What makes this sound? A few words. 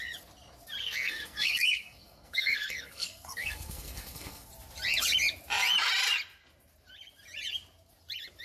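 parrots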